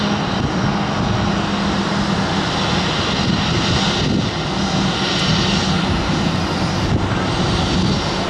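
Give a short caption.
Airbus A321-231's IAE V2500 jet engines running at low thrust as it taxis: a steady rushing hiss.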